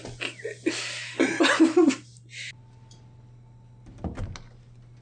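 A man coughing a few times after laughing, with a soft knock near the end.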